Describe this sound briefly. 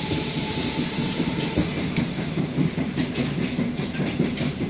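Metro train running through a tunnel, heard from inside the carriage: wheels rumbling and clattering over the rails.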